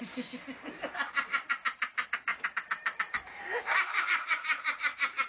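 Laughter in rapid, even "ha-ha" pulses, about six a second, in two long runs with a short break about three seconds in.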